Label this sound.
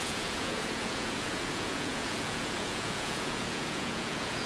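room noise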